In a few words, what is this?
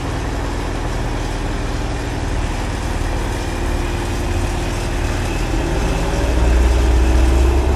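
crane engine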